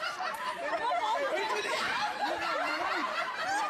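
A group of people laughing and chattering at once, many voices overlapping with bursts of giggling.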